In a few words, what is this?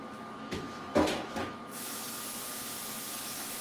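hiss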